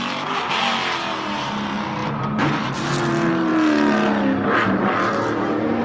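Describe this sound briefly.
BMW Z4 GT3's naturally aspirated 4.4-litre V8, derived from the M3 E92 engine, revving hard. The engine note climbs and drops again and again as the car accelerates and lifts, loud throughout.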